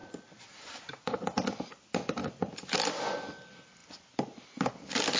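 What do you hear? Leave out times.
Cordless driver with a socket spinning down the screws of worm-gear hose clamps on a braided vinyl hose, in three short bursts, with clicks and handling noise between.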